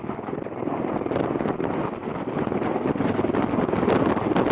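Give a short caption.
V-22 Osprey tiltrotor's engines and rotors running, with wind on the microphone.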